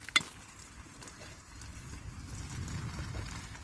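A single sharp metallic clink about half a second in as bacon is moved from an aluminium bowl into the frying pan on a Trangia alcohol stove. Under it runs a low rumble with faint crackling from the burning stove and pan.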